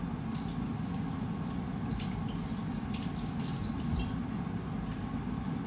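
Kitchen tap running into the sink in a steady stream, with scattered small drips and clicks of handling.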